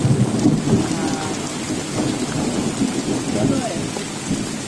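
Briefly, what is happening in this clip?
Thunderstorm over the sea: heavy rain pouring down with a rolling rumble of thunder.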